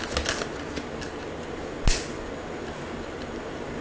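Tarot cards being handled on a table: a few light clicks and taps in the first half second, then one sharp snap about two seconds in.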